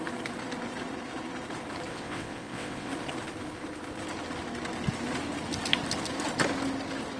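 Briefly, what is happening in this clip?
Aostirmotor S17 electric bike under way: a steady running hum with road noise, broken by scattered sharp clicks and rattles.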